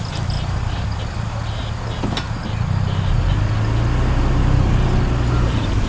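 A vehicle's engine running with a steady low drone, with a sharp click about two and a half seconds in.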